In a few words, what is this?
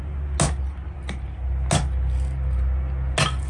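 knocks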